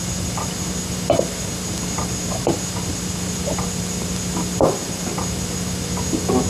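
China teacup clinking against its saucer as it is turned upside down and rotated for tea-leaf reading: a few sharp separate clinks, the loudest about five seconds in, over a faint steady hum.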